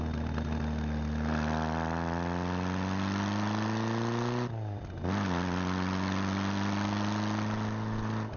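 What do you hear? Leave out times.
Austin-Healey Bugeye Sprite's 1275 cc A-series four-cylinder engine pulling the car on the road.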